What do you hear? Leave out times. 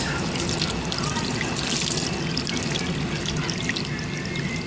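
Water from a garden hose running and splashing onto a skinned cow head as it is rinsed clean.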